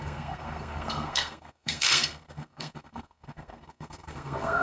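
Hand tools and metal bike parts clanking during a motorcycle tear-down: one loud sharp metal clank about two seconds in, then a few lighter taps and clicks, over a low steady hum.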